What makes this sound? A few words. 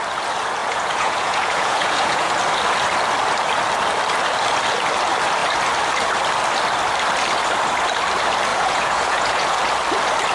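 stream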